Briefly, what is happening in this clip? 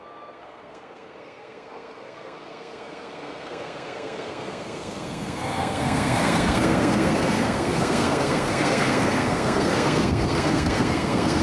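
Freight train, an EF210 electric locomotive hauling container wagons, approaching and running through the station.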